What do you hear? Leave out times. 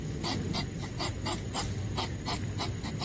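Hedgehog courtship huffing.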